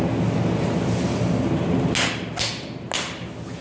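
Steady low hum in a paint booth, then three sharp clicks about half a second apart a little past halfway, from the camera being handled and brought to rest.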